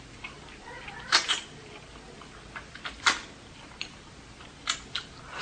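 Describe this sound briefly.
Close-miked slurping of jjajangmyeon black bean noodles: a few short slurps and wet mouth sounds.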